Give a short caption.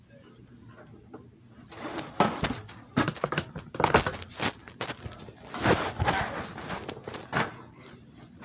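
Plastic toy wrestling ring being handled and fitted together: irregular clicks, knocks and clatters of the plastic posts and ring, coming in clusters with quieter gaps between. Indistinct low muttering runs along with the handling.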